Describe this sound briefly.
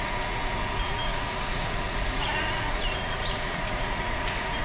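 Open-air ambience at the water's edge: a steady low rumble.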